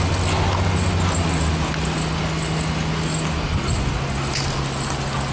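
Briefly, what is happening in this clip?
Hoofbeats of a palomino mare loping on soft arena dirt, heard as scattered muffled strikes.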